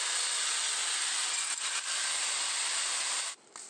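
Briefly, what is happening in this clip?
Stick (arc) welding on steel pipe.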